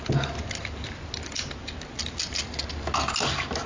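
Plastic parts of a Takara Masterpiece MP-25 Tracks transforming robot figure clicking and rattling as they are handled and moved, a handful of separate clicks with a sharper cluster about three seconds in.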